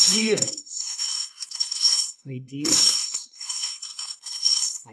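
Small hard objects rattled by shaking them in the hand, in several short bursts about a second apart. Brief voice sounds come between the bursts.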